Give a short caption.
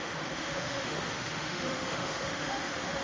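Polypropylene tape and baler twine production line running: a steady, even machine noise with a constant mid-pitched hum from its motors and rollers drawing the plastic film.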